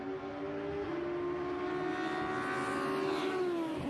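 Race car engine at high revs, approaching and growing louder, then passing close by with its pitch dropping near the end.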